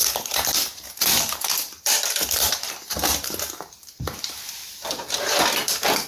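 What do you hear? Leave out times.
Plastic toy train pieces cracking and crunching under the soles of Nike Air Force 1 sneakers as they stamp and grind on them. Many sharp cracks come in irregular clusters with short pauses between them.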